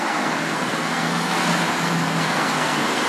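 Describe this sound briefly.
Steady road traffic noise heard from inside a stationary car.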